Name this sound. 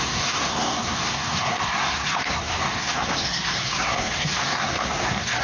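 water splashing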